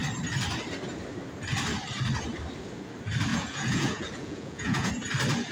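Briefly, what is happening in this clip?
Freight train rolling past.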